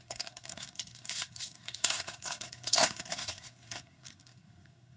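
Foil wrapper of an Upper Deck hockey card pack torn open and crinkled by hand as the cards are pulled out. The crackling starts just after the start, is loudest about two to three seconds in, and dies away after about four seconds.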